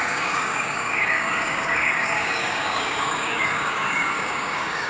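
Steady background hiss with a few faint, high, chirp-like calls over it.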